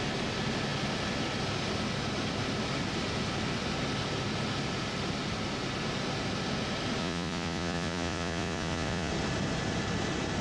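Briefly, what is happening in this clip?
Helicopter in flight, heard from inside the cabin: a loud, steady rush of rotor and engine noise with a faint steady whine running through it.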